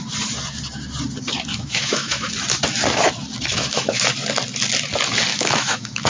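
Plastic packaging and a rolled diamond-painting canvas crinkling and rustling as they are unpacked by hand, in many short, irregular crackles.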